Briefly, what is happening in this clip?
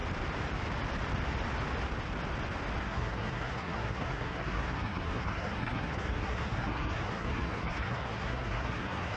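Motorcycle cruising at a steady speed: a constant rush of wind over the camera microphone mixed with road noise.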